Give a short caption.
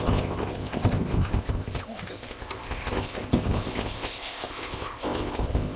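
Mountain bike rattling and clattering down a rocky trail, its tyres rolling through a thick layer of dry fallen leaves, with a rapid run of sharp knocks as it hits rocks.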